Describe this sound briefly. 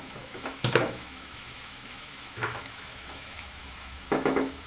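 Wooden spatula stirring and scraping an onion-and-spice masala around a non-stick frying pan, over a steady low sizzle as the masala fries in oil.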